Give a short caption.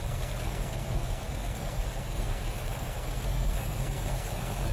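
Car cabin noise while driving through a heavy rainstorm.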